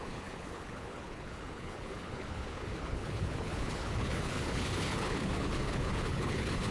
Sound of the waves
Binaural recordings
Zoom H4n+ Soundman OKM II + Rode NT4